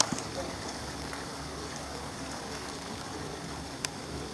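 Cessna 182's piston engine idling as the aircraft taxis, heard as a faint low hum under steady hiss. Two sharp clicks cut through it, one under half a second in and a weaker one near the end.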